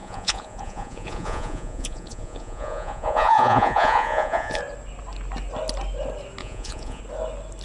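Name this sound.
rooster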